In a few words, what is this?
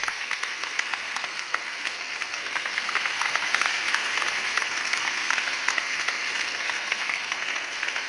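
applause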